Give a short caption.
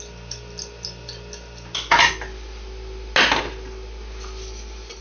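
Milk poured into a stainless steel saucepan, with a run of light ticks and drips.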